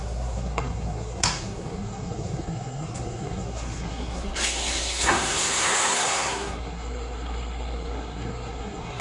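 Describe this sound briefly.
Toilet in an M8 commuter railcar restroom, with the train's steady low rumble underneath.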